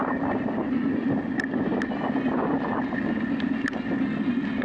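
Ride noise from a camera on a moving bicycle: a steady rumble of tyres on asphalt and wind on the microphone, with a few sharp knocks as the bike rattles over bumps.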